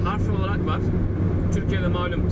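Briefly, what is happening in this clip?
Steady low drone of road and engine noise heard from inside a car cabin while driving on a motorway.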